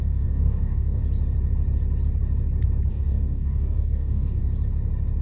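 Steady low rumble of a car engine idling, heard from inside the car.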